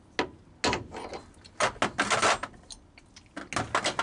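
A handful of sharp metal clicks and knocks, with a quick rattle just past the middle, as a steel ER32 collet chuck holding a drill is pulled out of a lathe tailstock and handled.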